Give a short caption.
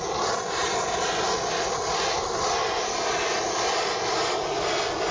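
Electric heat gun running steadily, its fan blowing hot air over bituminous foil patch tape to soften the bitumen so it sticks to the cracked asbestos-cement roof sheet.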